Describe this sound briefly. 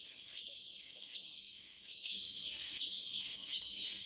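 Cicada calling.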